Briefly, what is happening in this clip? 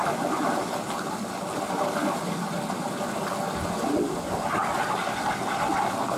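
Water running steadily through a pool, a continuous rushing and gurgling with small irregular splashy flickers.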